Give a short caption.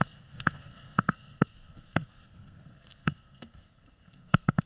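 Irregular sharp clicks and knocks of fishing gear being handled on an inflatable boat: the landing net and rod knocking about as the net is freed and readied, over small water sounds against the hull.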